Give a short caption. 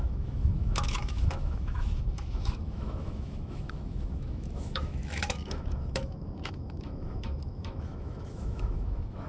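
Irregular clicks, knocks and scrapes of hands and gear against the steel members of a radio-antenna tower as a climber moves on it, over a steady low rumble.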